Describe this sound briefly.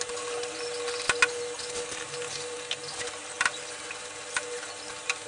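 Spatula stirring and scraping a thick milk-powder paste in a frying pan, with scattered light clicks of the spatula against the pan, over a steady faint hum.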